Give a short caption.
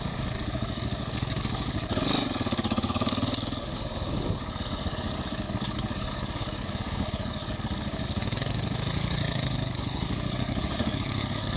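Single-cylinder four-stroke engine of a Husaberg FE550e dirt bike running under load, its revs rising and falling as the throttle opens and shuts over trail bumps.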